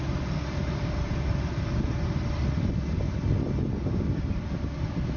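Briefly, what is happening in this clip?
AVR Puma 4.0 self-propelled potato harvester at work lifting potatoes: its diesel engine and harvesting machinery run with a steady drone.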